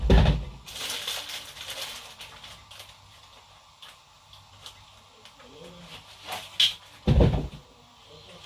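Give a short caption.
Fresh sweet corn husks being torn and stripped from the ears by hand.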